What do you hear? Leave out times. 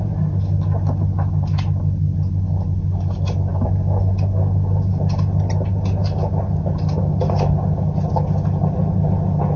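Scattered light clicks and scrapes of hoof care on a horse's hooves, over a steady low hum.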